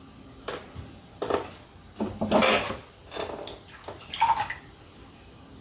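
Wet hands and a sponge working in the potter's throwing-water bowl: a string of about six short splashes, drips and light knocks, the loudest about two and a half seconds in.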